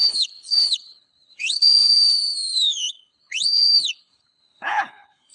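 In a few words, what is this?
whistle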